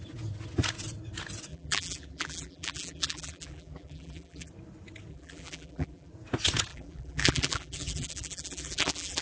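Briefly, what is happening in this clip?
Aerosol can of Rust-Oleum plastic spray paint hissing in short, repeated bursts as parts are coated black, over an uneven low rumble.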